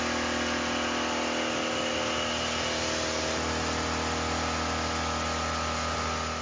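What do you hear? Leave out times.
Indexable-insert end mill cutting carbon steel on a milling machine.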